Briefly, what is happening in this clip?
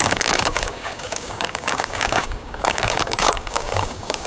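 Plastic and foil packaging crinkling in several bursts as hands handle a self-heating meal pouch and its heating-pack bag.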